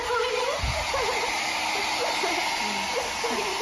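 Handheld electric hair dryer blowing steadily, with voices talking over it.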